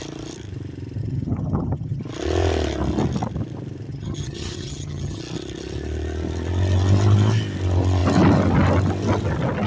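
Hawk DLX 250 dirt motorcycle engine running and revving up and down several times while riding over a dirt and gravel track.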